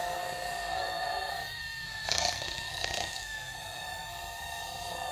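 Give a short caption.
Morelax percussion massage gun's brushless motor running with a steady buzzing hum and thin whine as its ball head works on the forearm.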